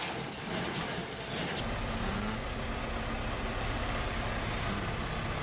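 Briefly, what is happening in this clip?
John Deere 328 small square baler working behind a John Deere 6300 tractor, giving a noisy mechanical clatter with many sharp clicks.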